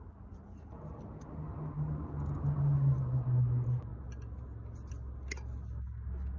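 Gloved hands fitting a zip tie around rubber vacuum hoses on a boost control solenoid: light clicks and rustles. Under them runs a low hum that swells for a couple of seconds and drops off about three and a half seconds in.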